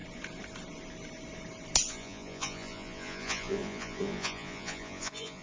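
Small clicks and taps of a thin tool prying at the plastic end cap of a small cylindrical Bluetooth speaker. One sharp click comes about two seconds in, with fainter scattered clicks around it.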